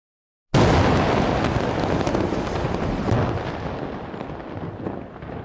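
Demolition blast of a large office building: silence, then a sudden loud explosion about half a second in, followed by a long rumble full of crackling debris that slowly fades over several seconds.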